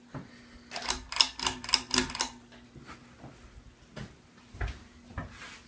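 52-inch Hunter Colonial ceiling fan running with a faint steady hum. About a second in comes a quick run of sharp clicks lasting about a second and a half, followed by a few softer knocks.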